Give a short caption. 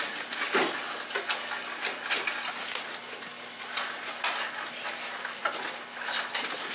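Students writing with pencils at their desks.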